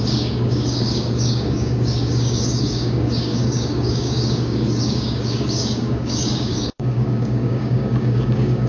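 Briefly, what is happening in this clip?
A steady low mechanical hum.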